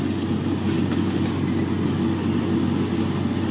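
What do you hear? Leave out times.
A steady low droning hum, even throughout.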